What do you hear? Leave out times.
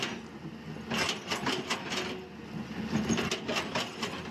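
Hyundai 215 LC excavator bucket digging into broken rock: repeated crunching and clattering of stones against the steel bucket, over the steady hum of the excavator's diesel engine.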